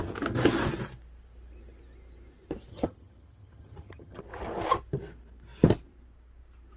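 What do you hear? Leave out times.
Corrugated cardboard packaging scraping and rustling as the saw is worked out of its box insert.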